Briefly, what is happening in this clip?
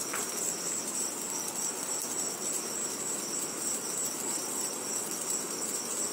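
Crickets chirping in a steady, high, finely pulsing trill, with a faint even hiss beneath and an occasional faint click.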